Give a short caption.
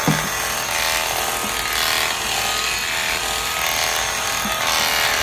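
Premier One electric sheep clippers buzzing steadily as they cut through a ram's fleece, the sound dipping and swelling as the blades bite into the wool and ease off.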